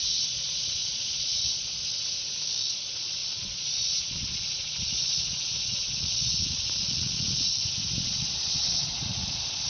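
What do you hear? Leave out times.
Cicadas singing in chorus.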